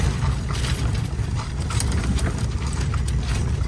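Horse-drawn Amish buggy rolling on pavement, heard from inside the cab: a steady low rumble from the wheels, with the body and fittings rattling and clicking irregularly.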